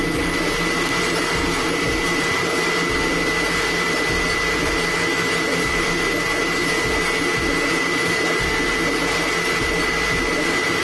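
Elegoo Neptune FDM 3D printer running mid-print: its cooling fans whir steadily with a constant high whine, over the busy fluttering hum of the stepper motors moving the print head and bed.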